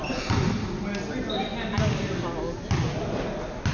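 Basketball bounced on a hardwood gym floor four times, about once a second, as the free-throw shooter dribbles before the shot. Voices are faint in the background.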